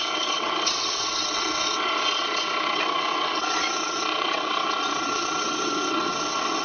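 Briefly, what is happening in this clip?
Wood lathe turning a wooden blank while a hand-held turning tool cuts into it: a steady rasping scrape of the tool on the spinning wood, broken by several brief pauses, over a thin steady whine.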